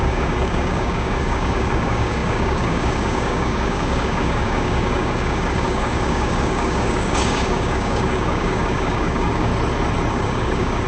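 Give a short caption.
A motor running steadily, a constant even drone with a couple of faint clicks.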